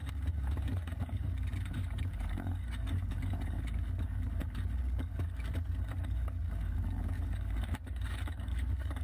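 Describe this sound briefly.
Off-road go-kart's small engine running steadily as the kart drives, very loud and low, heard through a handlebar-mounted action camera.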